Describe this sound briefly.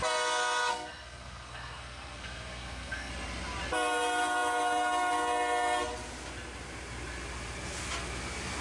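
Loram rail grinder's locomotive horn sounding the grade-crossing signal, two long blasts, a short one and a long one, over the steady low rumble of the approaching train's diesel engines.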